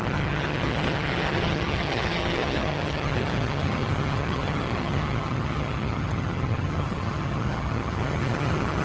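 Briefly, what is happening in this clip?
Sea waves breaking and washing over shoreline rocks.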